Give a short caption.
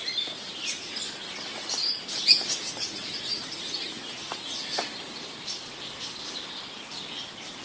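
Birds chirping in short, high calls scattered throughout.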